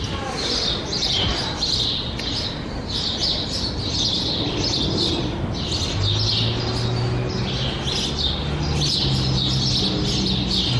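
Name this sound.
birds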